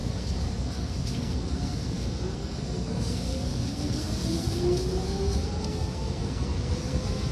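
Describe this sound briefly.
Seibu 2000 series electric train accelerating, heard from inside the car.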